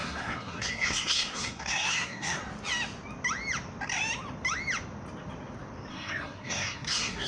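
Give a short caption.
A group of rose-ringed parakeets calling.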